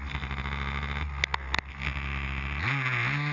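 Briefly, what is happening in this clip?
HPI Baja 1/5-scale RC buggy's small gasoline engine, heard from a camera mounted on the car.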